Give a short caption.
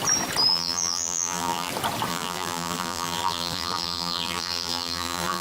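Small rocky stream trickling and gurgling softly over stones.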